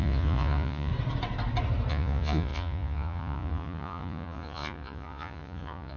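A low vehicle rumble that fades away after about three and a half seconds, over light clicks and taps of a wire being handled and pushed against the metal spare-wheel bracket and tailgate.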